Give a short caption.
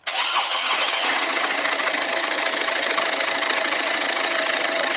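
A few faint clicks.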